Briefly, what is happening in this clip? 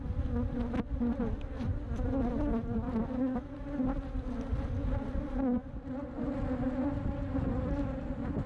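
Many honeybees buzzing loudly around an opened hive: a steady hum, with scattered short knocks and clicks.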